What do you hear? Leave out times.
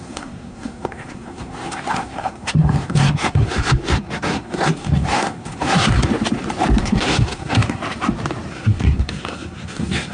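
An aluminium thermosiphon CPU cooler being worked out of its foam packing by hand: foam rubbing and scraping against the cooler.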